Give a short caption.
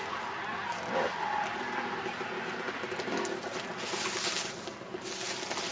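Dirt bike engine running and revving, its pitch rising and falling as the bike rides along a dirt trail, with some louder noisy stretches.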